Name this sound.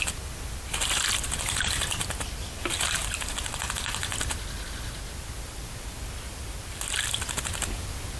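bird bathing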